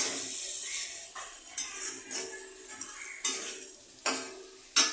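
Thin masoor dal coming to a boil in an aluminium kadai: a sizzling hiss with sharp pops from bursting bubbles every half second to a second, fading towards the end.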